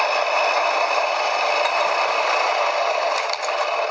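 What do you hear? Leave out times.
Steady rattling and clattering noise of a quad bike riding off-road, with no clear engine note.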